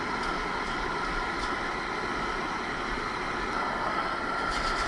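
Hand-held gas torch burning steadily, its flame played over a brass radiator shell to melt the soft solder holding the studs.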